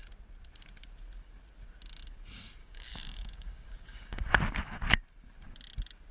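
Fishing reel clicking in short spurts while a big striped bass is being fought on the line. About halfway through there is a louder, rougher burst of handling noise.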